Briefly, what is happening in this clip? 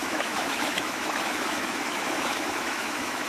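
Water pouring steadily out of concrete culvert pipes and splashing into a shallow canal.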